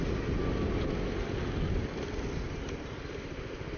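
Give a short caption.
Motorcycle engine running while riding along a street, its pitch rising and falling with the throttle.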